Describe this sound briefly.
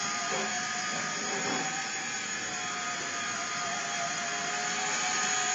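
Blade mSR micro RC helicopter hovering, its small electric motors and trimmed carbon fiber rotor blades making a steady whir whose pitch wavers slightly as the throttle is worked.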